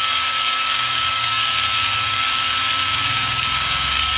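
Makita 9.6 V cordless impact driver running free with no load, a steady high motor whine with one constant tone.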